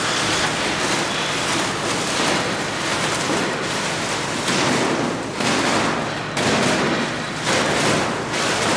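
A large plastic sack rustling as it is handled and swung, with several sudden thumps about a second apart in the second half.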